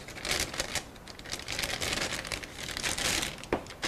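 Packaging crinkling and rustling in uneven waves as a new phone case is handled and taken out, with a light click near the end.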